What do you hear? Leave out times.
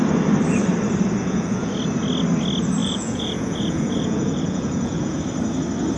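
Airplane passing overhead.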